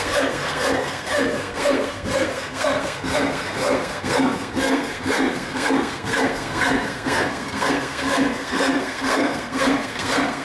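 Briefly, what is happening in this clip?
Hand rip saw, a 5½-point rip saw, ripping a rough 1-inch white pine board along the grain.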